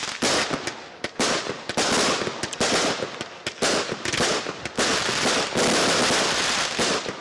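Heron Cake 11 consumer firework cake firing, with shot after shot in quick succession, each launch followed by a burst in the air. It fades away near the end.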